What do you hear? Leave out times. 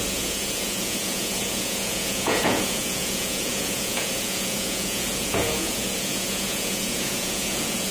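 Steady machinery noise of a ship's engine room.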